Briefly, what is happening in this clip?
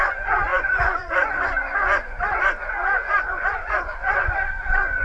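A yard full of sled dogs barking and yelping all at once in a dense, unbroken chorus, with a few long howls drawn out over it: the din of dogs harnessed and excited to run.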